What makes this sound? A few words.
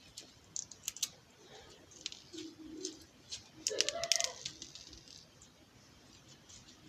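slime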